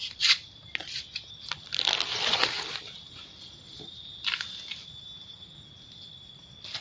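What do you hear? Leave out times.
Footsteps crunching and cracking dry bamboo leaf litter and twigs, with brushing through undergrowth.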